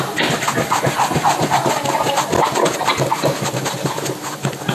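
Soft, slightly sticky yeast dough being kneaded by hand on a silicone mat: a run of irregular soft slaps and sticky squelches as it is pressed and folded, thinning out near the end.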